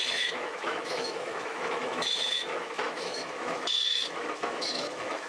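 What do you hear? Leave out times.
Metal shaper running, its ram stroking back and forth as the cutting tool planes a cast-iron part.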